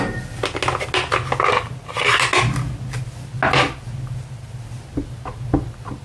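Irregular plastic clicks and taps as a clear acrylic stamp block is handled and dabbed onto an ink pad in its plastic case, with a sharper click about three and a half seconds in. A faint steady low hum runs underneath.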